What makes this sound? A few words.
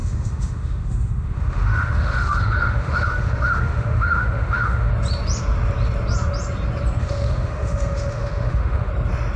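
crow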